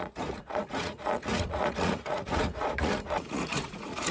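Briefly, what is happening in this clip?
A coarse-toothed reciprocating saw blade, worked by hand as a field-made saw, cutting through a dry Osage orange branch in rapid back-and-forth strokes. The teeth bite in hard and the blade plows through the dry wood.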